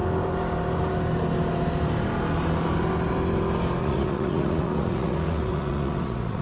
小琉球遊客中心, Hsiao Liouciou Island - Birds singing
Birds singing
Zoom H2n MS +XY